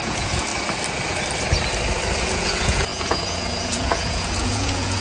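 Outdoor ambience: a low rumble of wind or distant traffic with footsteps. A few sharp clicks about three seconds in, as a café's wood-framed glass door is opened.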